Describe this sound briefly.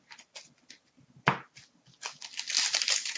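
Trading-card pack wrapper tearing and crinkling in the hands, in short bursts.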